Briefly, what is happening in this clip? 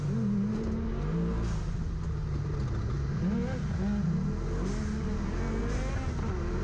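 Several side-by-side UTV engines racing on a dirt track.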